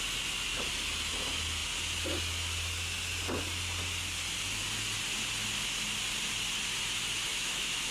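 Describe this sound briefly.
A self-service car wash's high-pressure rinse wand spraying water onto a truck's body: a steady hiss of spray with a low hum underneath.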